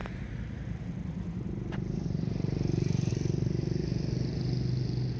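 A small motor engine running past, swelling to its loudest about three seconds in, then easing into a steady low hum.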